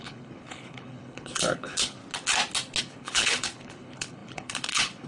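Black duct tape pulled off its roll in a series of short, loud ripping pulls as it is wound around a knife's steel handle.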